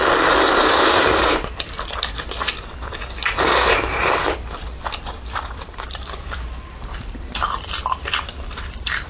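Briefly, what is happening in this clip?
Close-miked eating sounds: wet chewing and smacking throughout.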